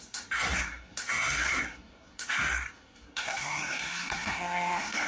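Remote-control toy excavator's small electric motors and plastic gears whirring in four short bursts about a second apart, then running more steadily with a humming tone for the last couple of seconds as it turns.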